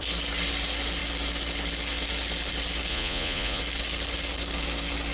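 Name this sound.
frying butter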